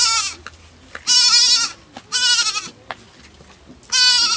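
A young goat kid bleating repeatedly: four loud, wavering bleats about a second apart, after the tail of another at the very start. These are the calls a kid makes when it is looking for its mother or feels left alone.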